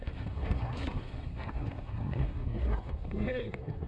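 Mountain bike rolling over rocky singletrack: tyres rumbling and crunching on loose stones, the bike rattling over the bumps, with wind on the microphone. About three and a half seconds in, a brief pitched sound rises and falls over the rumble.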